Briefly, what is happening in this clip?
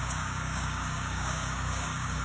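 Steady running hum of a small engine-driven wash pump, with an even hiss of spray from the soft-wash nozzle on the siding.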